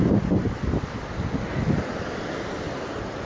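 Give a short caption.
Small sea waves washing onto a sandy beach, with wind on the microphone making a steady rushing noise.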